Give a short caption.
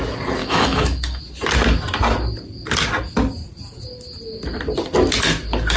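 Hard plastic toy doctor-set pieces handled against a plastic Hello Kitty carry case: irregular clicks, taps and knocks.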